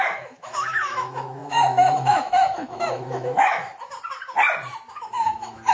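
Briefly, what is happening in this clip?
A baby laughing hard in repeated belly laughs, with adults laughing along.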